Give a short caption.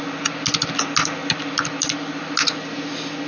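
Keystrokes on a computer keyboard.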